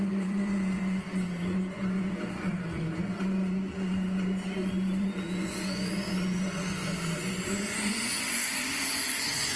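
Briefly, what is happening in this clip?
High-powered pulling tractor's engine running flat out while it hauls the weight sled.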